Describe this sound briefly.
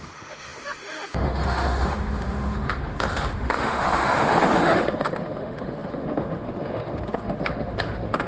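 Skateboard wheels rolling on rough pavement, a steady low rumble with a few sharp clacks from the board.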